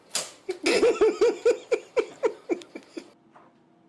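A person laughing hard in a quick run of about ten 'ha' bursts that stops about three seconds in, after a short sharp sound just before it starts.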